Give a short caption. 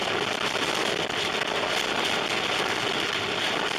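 Steady, loud rush of storm wind and rain mixed with road noise, heard from inside a moving car's cabin.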